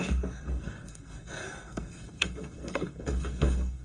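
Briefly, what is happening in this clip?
Scattered knocks and rustling from a person moving and turning close to the microphone.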